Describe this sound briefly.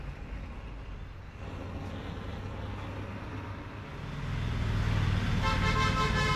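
Gas blowtorch flame hissing steadily as it scorches the surface of a wooden carving.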